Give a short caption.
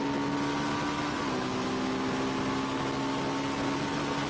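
Honda Varadero XL1000's V-twin engine pulling hard under full acceleration.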